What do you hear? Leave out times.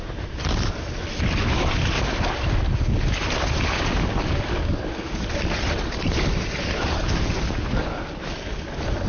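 Wind buffeting the microphone of a bike-mounted camera, over Panaracer GravelKing SK 38 mm gravel tyres rolling and splashing through mud and puddles, with a few sharp knocks from bumps in the track.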